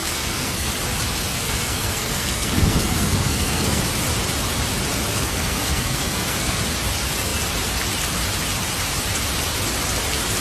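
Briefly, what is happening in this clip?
Heavy rain falling in a steady hiss.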